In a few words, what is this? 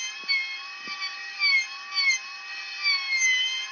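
squeaking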